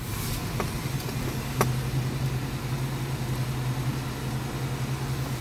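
Nissan car's engine idling steadily, a low hum heard from inside the cabin. Two light clicks at about a half and one and a half seconds in, the second louder.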